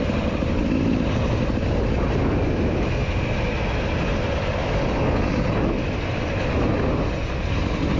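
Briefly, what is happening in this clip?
Enduro motorcycle engine running while riding, its note shifting up and down with the throttle over a heavy steady rumble of noise.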